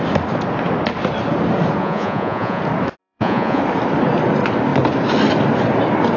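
Steady roar of city traffic with scattered sharp cracks and snaps. The sound cuts out completely for a moment about halfway through.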